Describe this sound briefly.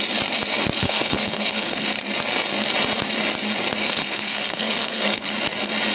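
Stick (shielded metal arc) welding with a 427 low-hydrogen electrode.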